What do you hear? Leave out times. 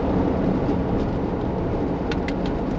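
Vehicle on the move: a steady low road-and-engine rumble that slowly eases.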